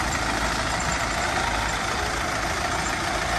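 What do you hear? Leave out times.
Isuzu light truck's diesel engine running steadily as the bare-chassis truck drives slowly along.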